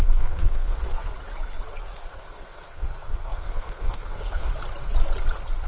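River water rushing past, heard as a steady wash with a deep rumble that swells and dips.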